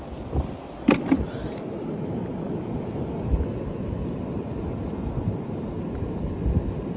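Water splashing and dripping in a shallow rock pool as a hand lifts out a sea urchin and reaches back in, with a few short splashes about a second in, over a steady low rumble.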